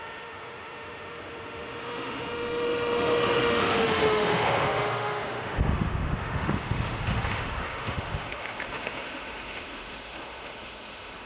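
A motor vehicle passes on the road at speed: its tyre and engine noise swells to a peak about three and a half seconds in, and its pitch drops as it goes by. A sudden low rumbling starts about five and a half seconds in and fades toward the end.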